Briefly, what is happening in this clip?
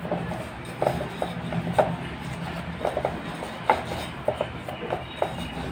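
A wooden rolling pin rolls a ball of puri dough back and forth on a rolling board, giving irregular light knocks and clicks as it is set down, pushed and lifted.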